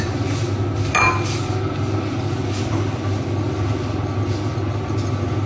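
A metal fork clinks once against a stainless steel mixing bowl about a second in, with a brief metallic ring, after a fainter tap at the start; a steady low hum runs underneath.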